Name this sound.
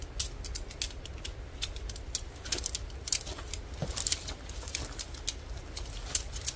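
footsteps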